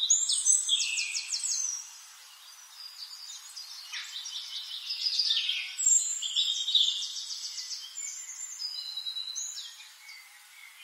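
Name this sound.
bird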